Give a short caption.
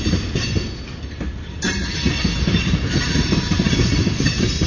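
Freight train tank cars rolling past, with steel wheels clattering on the rails and a thin wheel squeal.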